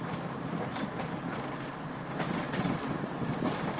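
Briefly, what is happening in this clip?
Steel wheels of a rail car rolling along old jointed track.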